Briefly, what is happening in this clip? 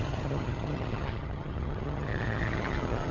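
Paramotor engine and propeller running steadily in flight, close to the microphone.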